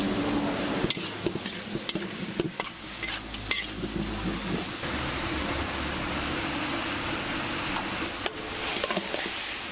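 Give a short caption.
Bean sprouts and vegetables sizzling in a large steel wok over high heat, with a steady hiss. A metal wok spatula stirs and tosses them, scraping and clinking against the wok now and then.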